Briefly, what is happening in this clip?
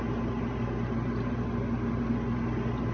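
Steady machine hum with several held tones, with a faint click or two.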